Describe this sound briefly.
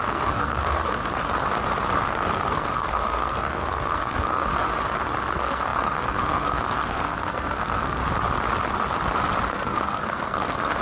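Steady heavy rain pattering on an umbrella overhead and on wet pavement. A few low swells of traffic on the wet road pass under it.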